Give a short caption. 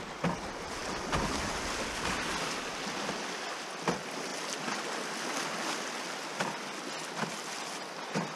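Fast river water rushing through riffles, with frequent sharp splashes slapping against the canoe's hull.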